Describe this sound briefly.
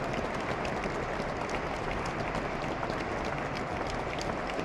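Audience applauding steadily in a large church, many hands clapping together.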